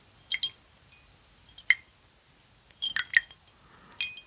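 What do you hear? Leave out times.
Close-miked ASMR wet sounds: scattered short clicks, smacks and squishes, coming in small clusters with quiet gaps between them.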